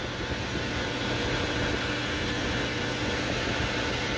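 Metal lathe running with its chuck spinning in reverse, the wrong direction for this cut, as the turning tool is fed in toward a screw head. A steady machine hum with a few faint whining tones.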